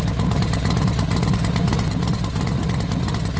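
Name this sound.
motorcycle engine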